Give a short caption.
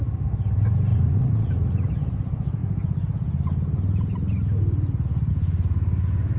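Young chickens clucking and giving short high chirps while pecking at feed.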